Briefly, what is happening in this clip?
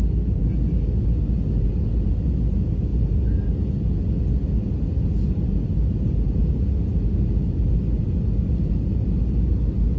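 Airliner cabin noise on descent: the steady, loud rumble of the jet engines and rushing airflow heard from a window seat.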